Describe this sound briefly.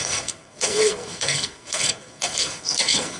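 A metal fork scraping and tapping against a plate, pushing chopped button mushrooms off it into a bowl: an irregular run of sharp clicks and short scrapes.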